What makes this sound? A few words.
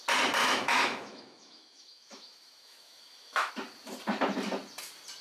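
hammer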